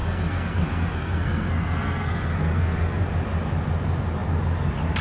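Boat motor running steadily with a low hum, under a hiss of water and wind. Just before the end a sudden loud rush of noise starts.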